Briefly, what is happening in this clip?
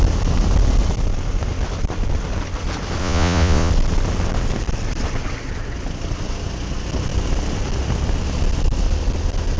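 Kart running at racing speed, its engine noise mixed with heavy wind buffeting on the onboard microphone.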